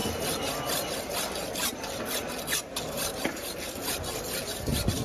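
A large fish-cutting knife being sharpened by hand on a flat sharpening stone: steel scraping across stone in quick, repeated back-and-forth strokes.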